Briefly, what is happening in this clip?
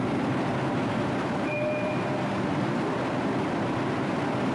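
An R142 subway train standing in the station.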